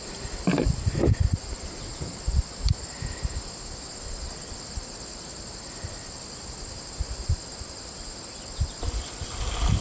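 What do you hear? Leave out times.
Steady high insect chirring, crickets, runs under everything.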